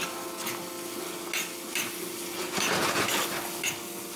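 A metal spoon clinking and scraping against a stainless steel skillet as gnocchi and squash are stirred in a steaming sauce, about six separate clinks, over a steady hum.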